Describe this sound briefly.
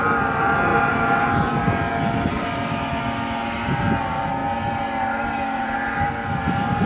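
Snowmobile engine running steadily, a held stack of even tones that waver slightly, over an irregular low rumble.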